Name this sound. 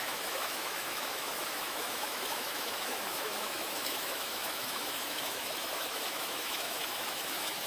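stream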